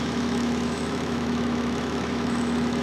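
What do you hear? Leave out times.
Diesel engine of a multi-axle self-propelled modular transporter running steadily at a constant speed, with a low hum that throbs evenly.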